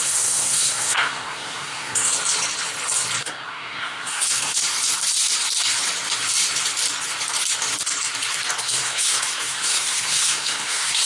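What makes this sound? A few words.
frying oil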